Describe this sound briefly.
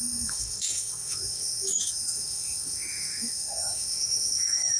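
Insects chirping in a steady high-pitched chorus.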